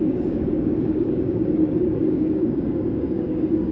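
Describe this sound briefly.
JR West 207 series electric train heard from inside the car, its Toshiba IGBT inverter and traction-motor whine falling slowly in pitch as the train slows on the approach to Kashima.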